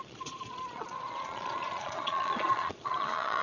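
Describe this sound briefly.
Chickens clucking and calling in several bursts.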